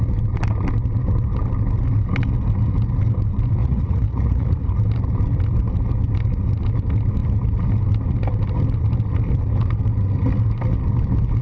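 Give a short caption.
Steady low rumble of a handlebar-mounted GoPro riding over a gravel and dirt path: tyre and handlebar vibration plus wind on the camera, with scattered small clicks and rattles from the bumps.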